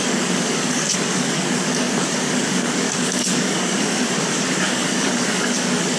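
Steady hiss and low hum of a large aquarium's water and equipment, picked up by a camera held underwater, with two faint clicks about a second and three and a half seconds in.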